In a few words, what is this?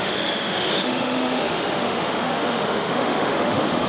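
wind and surf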